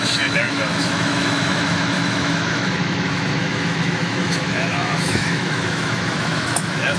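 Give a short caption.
VFD-driven water booster pump running steadily: a continuous mechanical drone with a thin, steady high whine over a low hum.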